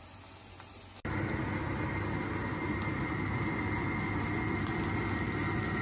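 Mince and onions frying in a pan on the hob: a steady sizzling hiss with small crackles, starting abruptly about a second in, with a thin steady high whine over it.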